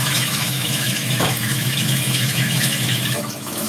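Water running steadily, with a low steady hum underneath that drops out about three and a half seconds in.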